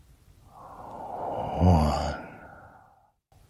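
A man's long breathy sigh that swells over about a second, is briefly voiced at its loudest about one and a half seconds in, then fades away. A moment of dead silence cuts in near the end before faint room tone returns.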